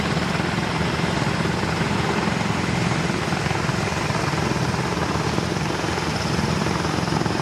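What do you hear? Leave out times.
Military turbine helicopters running.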